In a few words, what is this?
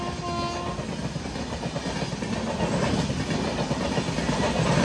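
passing train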